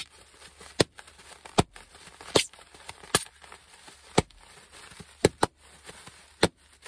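Air-filled packing bubbles from a parcel popped one at a time by hand: about nine sharp pops, roughly one a second, unevenly spaced.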